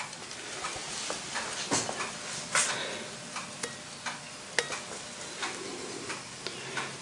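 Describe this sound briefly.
Chelsea ship's bell clock, from the 1920s, ticking faintly with quick, even ticks.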